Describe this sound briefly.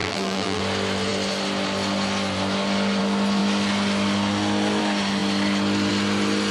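Rushing hiss of wet concrete pouring down a mixer truck's chute, with a few shovel scrapes.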